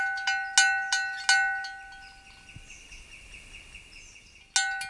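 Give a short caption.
A small bell rung in four irregular bursts of rapid clapper strikes, every strike on the same high note, with short pauses between the bursts.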